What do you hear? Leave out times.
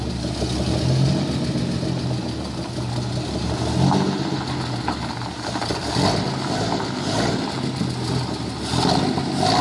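1951 GMC pickup's engine running as the truck is driven.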